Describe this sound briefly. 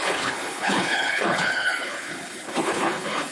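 Wooden spoon scraping and stirring diced tomatoes around a hot cast iron skillet, working the chicken drippings loose from the bottom of the pan, in several uneven strokes.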